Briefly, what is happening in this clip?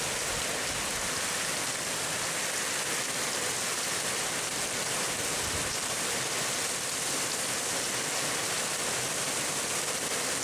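Steady rain from a squall-line storm, an even hiss.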